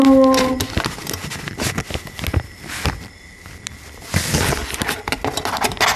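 Small items and packaging being handled on a tabletop: scattered light clicks and a crinkling rustle about four and a half seconds in, after a short held vocal sound at the very start.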